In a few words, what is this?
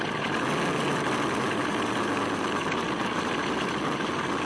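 engine sound simulator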